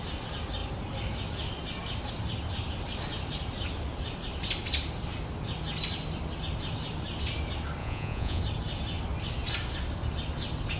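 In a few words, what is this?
bird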